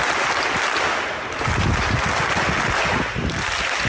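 Football stadium crowd noise: a continuous din from the stands that swells and fades a few times, with a few low thumps about two seconds in.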